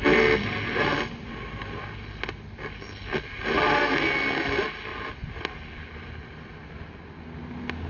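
Braun T-1000 analogue shortwave receiver being tuned down the band through its speaker: hiss and static that swell and fade, with brief snatches of station audio and a few sharp clicks. The signals are weak and noisy, typical of daytime shortwave reception.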